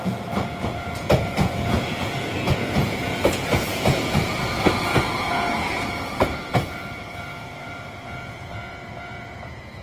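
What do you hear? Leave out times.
Tokyu Setagaya Line 300-series trams running on the rails.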